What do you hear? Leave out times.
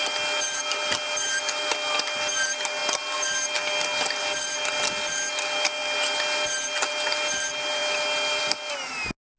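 Table saw with a dado blade stack running steadily.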